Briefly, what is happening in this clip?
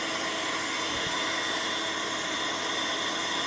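Steady buzzing hum with hiss, unchanging throughout: background noise of a VHS tape playing through a TV set.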